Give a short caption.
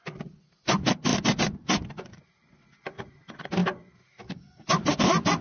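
Pneumatic impact wrench rattling in several short bursts as it runs the nuts onto a thresher wheel hub.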